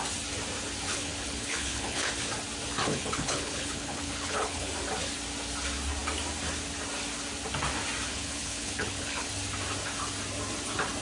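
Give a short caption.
Scattered light clicks and taps of kitchen work over a steady low hum.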